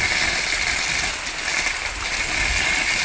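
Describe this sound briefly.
Water rushing and splashing steadily from a badly leaking water supply pipe.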